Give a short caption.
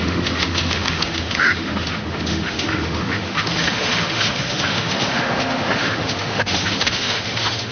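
A flock of ducks quacking, many calls overlapping.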